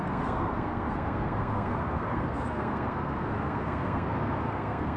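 Steady background rumble of distant road traffic, with no distinct sounds standing out.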